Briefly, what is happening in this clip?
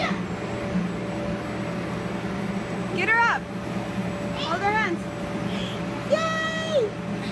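Inflatable bounce house's electric blower running with a steady hum, while young children let out several short high-pitched squeals and calls.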